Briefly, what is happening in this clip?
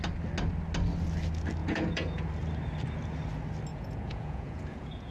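Metal dog chain rattling and clinking in several short bouts.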